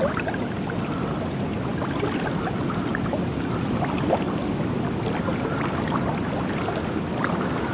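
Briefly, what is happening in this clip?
Pool water sloshing and splashing around a person moving through it, a steady wash with many small drips and splashes.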